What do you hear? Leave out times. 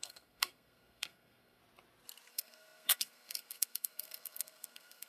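Scattered clicks and knocks of small plastic parts handled by hand: the circuit board of a Britz 2.1 speaker's wired volume control being fitted back into its round plastic housing after its volume potentiometer was greased.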